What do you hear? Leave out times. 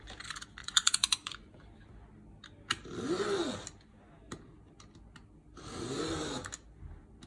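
Snap-off utility knife's blade being clicked out in a quick run of ratchet clicks.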